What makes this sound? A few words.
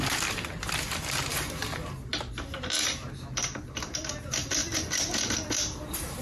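plastic bag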